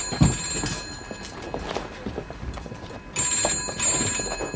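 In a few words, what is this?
telephone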